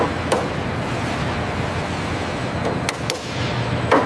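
Steady workshop hiss broken by about five sharp clicks and clanks: two near the start, two close together about three seconds in, and the loudest near the end. Two of them trail a brief falling tone.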